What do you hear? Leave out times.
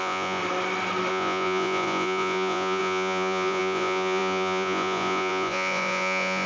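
Electric countertop blender running steadily at full speed, its motor whining as it purées a milk, date and banana mixture.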